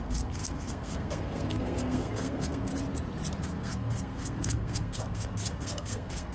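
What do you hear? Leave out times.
A paintbrush's bristles scrubbing a wet, muddy rock in quick repeated strokes, washing mud off a fossil.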